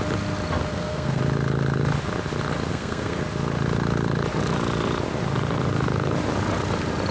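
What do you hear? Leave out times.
Domestic cat purring while being stroked.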